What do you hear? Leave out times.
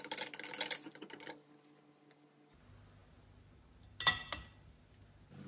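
Wire balloon whisk beating a wet date-and-oil mixture in a glass bowl.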